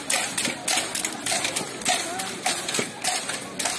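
Footsteps on a paved road as a parade walks by, a quick even patter of scuffing steps about three a second, over faint voices.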